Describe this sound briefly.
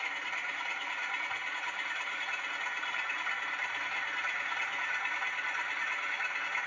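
Zimo ZS47A sound decoder playing a Class 47 diesel engine sound through the model locomotive's small bass reflex speakers as it runs slowly. The engine note is steady and buzzy, with some mechanical rattle.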